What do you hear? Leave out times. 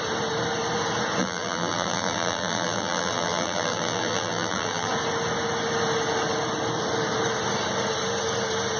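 Mazda 12A two-rotor rotary engine of a 1984 RX-7 idling steadily on part choke while it warms up from a cold start after sitting for 13 years.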